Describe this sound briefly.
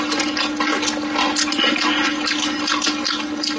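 Close-up wet eating sounds of braised pork trotter and greens: chewing, sucking and lip-smacking, with many small irregular wet clicks. A steady low hum runs underneath.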